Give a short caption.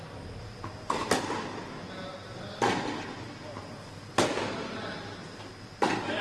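Tennis rally: a ball struck back and forth by rackets.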